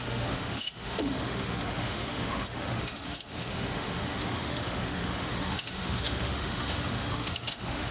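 Light metallic clinks of a hex key and bolts against an aluminium fixture as it is bolted down, over a steady mechanical hum.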